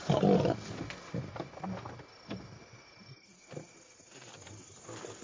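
A tranquilliser dart gun fires with a single sharp crack, and a lion immediately lets out a loud roaring snarl that lasts about a second. It is followed by quieter, broken growls over the next few seconds.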